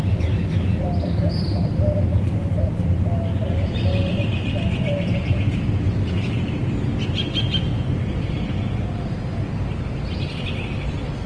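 Birds calling outdoors: short bursts of high chirps a few seconds apart, and a lower wavering call in the first half and again near the end. A steady low rumble of outdoor background noise runs underneath.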